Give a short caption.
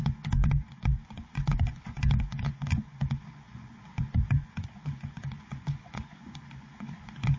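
Raindrops striking a GoPro dome port on a GoPro Hero7 and picked up through the camera body.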